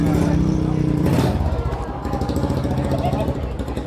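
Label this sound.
vehicle engine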